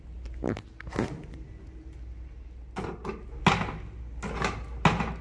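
Tipping plastic platform of a homemade bucket mouse trap swinging down and knocking against its wooden frame: a string of sharp clacks, some in quick pairs, the loudest in the second half.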